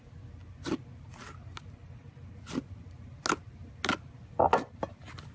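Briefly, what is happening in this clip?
Thick pink slime squeezed and pressed by hand, giving irregular sharp pops and clicks, about twenty of them.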